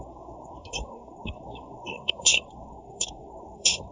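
Gritty granular bonsai soil mix rattling and clicking as it is tipped from a scoop into a plastic pot, in short, scattered, faint bursts.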